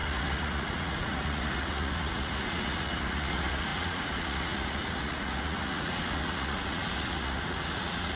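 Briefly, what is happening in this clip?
Jet engines of a twin-engine Airbus A330 freighter running at taxi power as it rolls past: a steady whine over a low rumble.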